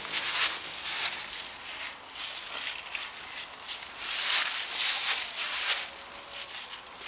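Dry fallen leaves crunching and rustling as they are walked over, in uneven crackly bursts that are louder about four and a half to six seconds in.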